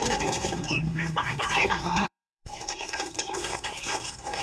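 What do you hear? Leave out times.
Chickens clucking and calling while they feed, with many small clicks of pecking at the feed trough.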